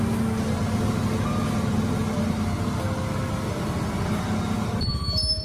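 Passenger boat underway, heard from inside the cabin: the engine runs steadily under the rush of water and wind. About five seconds in it cuts off abruptly to a different scene.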